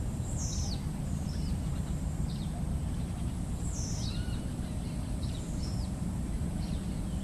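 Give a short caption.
Tropical rainforest ambience.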